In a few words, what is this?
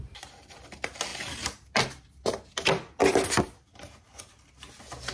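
paper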